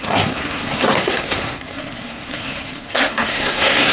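Plastic shopping bag crinkling as items are moved about in it: a few short rustles, then a steadier rustle near the end.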